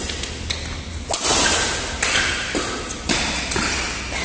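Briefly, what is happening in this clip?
A badminton doubles rally.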